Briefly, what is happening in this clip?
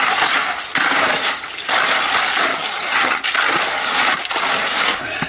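Wet concrete mix being stirred and scraped by hand in a plastic five-gallon bucket: a continuous gritty scraping and crunching of sand and gravel against the bucket.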